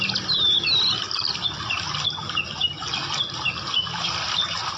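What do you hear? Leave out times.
Birds chirping over a steady rush of running water.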